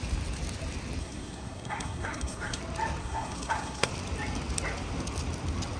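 Mixed seafood of octopus, mussels and shrimp sizzling faintly in a frying pan. From about one and a half seconds in, birds chirp in short calls, and a couple of sharp clicks come as butter is cut from the block with a cleaver.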